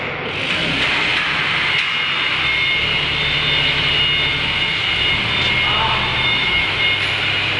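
Forklift engine running steadily under load, with a steady high whine over it.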